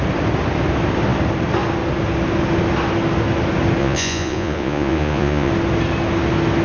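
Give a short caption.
Steady mechanical drone with a constant hum that flickers, and a few light clinks.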